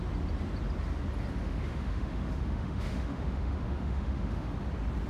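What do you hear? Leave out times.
City street traffic noise: a steady rumble of passing road traffic.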